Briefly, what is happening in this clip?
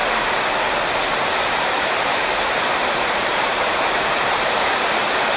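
Steady rain falling on a wet asphalt street and grass, an even hiss with no single drops or other events standing out.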